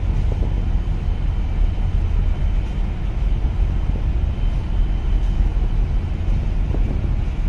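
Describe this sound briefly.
A steady low rumble, strongest in the deep bass, with no clear pitch or rhythm.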